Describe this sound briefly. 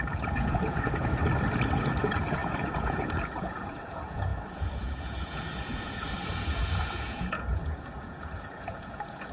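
Scuba regulator breathing.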